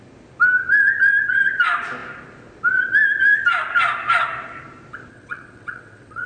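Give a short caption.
Turkey caller performing a kee-kee run, the lost call of a young wild turkey.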